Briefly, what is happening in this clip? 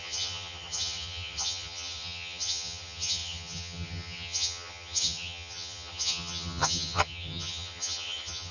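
Dawn bird chorus in northern woodland.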